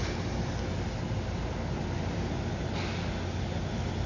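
Steady low rumble of inline hockey play: skate wheels rolling on the plastic sport-court floor amid the hall's background noise, with two short clacks about three seconds apart.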